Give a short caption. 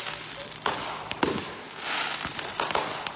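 Aerial fireworks going off one after another.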